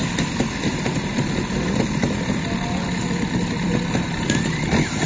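A trials motorcycle's engine running at low revs, its pitch wavering slightly with the throttle.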